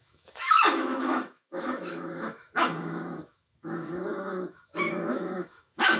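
Puppies play-growling while tugging and wrestling: about six short growls in a row. Sharp yips start the growls about half a second in and near the end, and these are the loudest.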